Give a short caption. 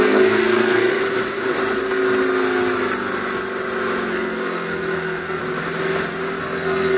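Ferrari F430's 4.3-litre V8 engine, heard from the open cabin, rising and falling in pitch again and again as the car accelerates and slows through a cone course.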